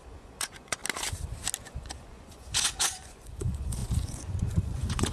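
Handling noise from a pistol and condom wrappers: scattered sharp clicks and crinkles, with a low rumble in the second half.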